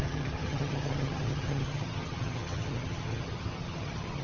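1999 GMC Sierra's 4.3-litre Vortec V6 idling steadily through a Gibson 3-inch cat-back exhaust, heard from inside the cab as a low, even hum.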